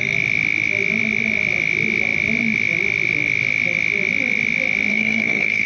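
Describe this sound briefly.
Night chorus of many frogs croaking, overlapping calls repeating without pause, over a steady high-pitched drone.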